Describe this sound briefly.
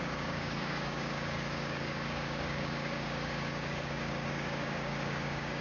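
An engine running steadily at an even pace.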